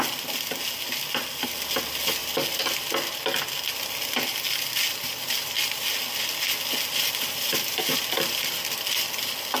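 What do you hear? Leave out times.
Fried rice with egg and minced pork sizzling in a nonstick pan while a wooden spatula stirs and scrapes it, with frequent sharp taps of the spatula against the pan.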